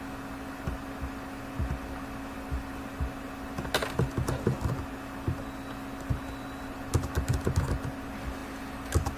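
Typing on a computer keyboard: scattered key clicks, with a quick run of keystrokes a little past the middle, over a steady low hum.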